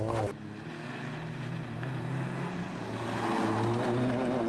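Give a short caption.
Honda Civic EG3 rally car's four-cylinder engine revving hard, its pitch climbing and dropping again and again as it is driven through the gears. The sound cuts abruptly from one pass to the next several times.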